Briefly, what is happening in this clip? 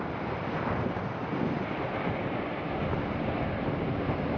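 Boeing 747-400 freighter's four turbofan engines at takeoff thrust during the takeoff roll: a steady, loud jet rumble and hiss.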